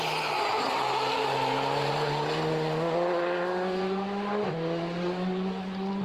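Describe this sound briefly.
Rally car engine accelerating hard through the gears: its pitch climbs steadily.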